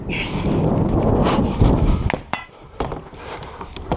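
Movement noise of a rifle shooter moving between shooting positions: about two seconds of dense rumbling, rustling noise, then a few sharp knocks.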